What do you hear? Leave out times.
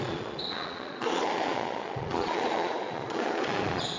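Squash rally.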